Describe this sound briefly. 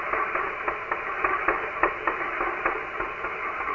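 Greatest Raphael Beyblade Burst top spinning on a bare palm.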